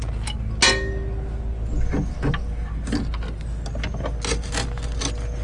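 Hands working a rubber Firestone air helper spring loose inside a rear coil spring: scattered rubbing, scraping and small knocks against the suspension parts. A sharp metallic clink with a brief ring sounds about half a second in.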